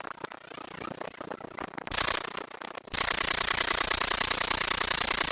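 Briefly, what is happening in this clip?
Kalashnikov AK-47-pattern rifle firing on full automatic: a short burst.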